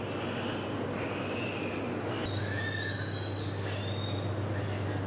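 Pigs squealing in high, drawn-out cries over a loud, steady mechanical hum and noise in a pig shed. The background changes abruptly about two seconds in.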